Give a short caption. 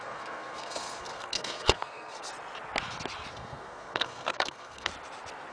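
Handling noise from a video camera being set into a stand.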